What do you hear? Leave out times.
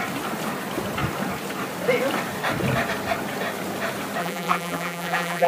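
A German Shepherd panting faintly as it trots at heel, with a few light clicks and small sounds mixed in.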